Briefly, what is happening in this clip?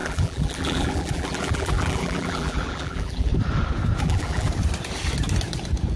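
Pigeons at a loft cooing softly, with scattered wing flaps as birds take off and fly out.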